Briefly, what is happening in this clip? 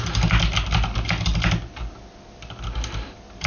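Computer keyboard typing.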